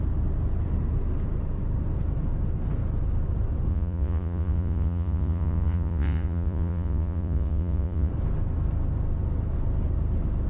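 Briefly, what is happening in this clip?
Mercedes-Benz Actros 510 hp lorry's straight-six diesel engine running under way, heard inside the cab with steady road and tyre noise.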